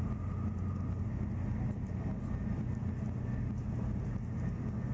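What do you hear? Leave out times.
Running noise inside the cabin of an N700-series Shinkansen at speed: a steady rumble and rush of wheels and air with an even hum.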